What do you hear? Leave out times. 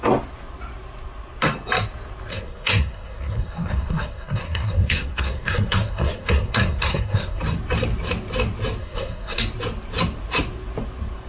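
An aluminium air-rifle silencer, a DonnyFL Ronin .22, being handled and screwed by hand onto the half-inch UNF threaded muzzle of an FX Impact M3 Compact. A few separate faint knocks as it is picked up and offered to the barrel.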